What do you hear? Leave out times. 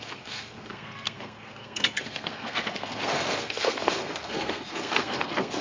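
Fabric door of a portable tarp shelter being lifted and rolled up, the heavy fabric rustling and crinkling with small scrapes.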